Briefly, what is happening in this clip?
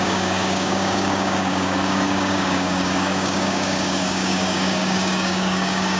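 Diesel engine of a Caterpillar wheel tractor running steadily under load as it pulls a MEGA MES34 elevating scraper through a loading pass, with the noise of the cutting edge and elevator working the dirt into the bowl.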